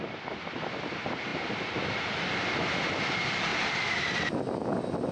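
Boeing 747 on its landing roll on a wet runway: the roar of its jet engines with a high whine that sinks slightly in pitch. About four and a half seconds in it cuts off suddenly, giving way to the quieter sound of a twin-turboprop airliner landing.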